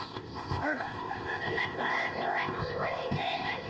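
Several voices of players and spectators shouting and calling across a football pitch, overlapping and unintelligible, with one sharp knock about three seconds in.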